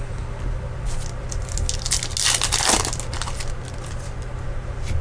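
Foil wrapper of a baseball card pack being torn open and crinkled in a burst a little after two seconds in, with a few light clicks of cards being handled.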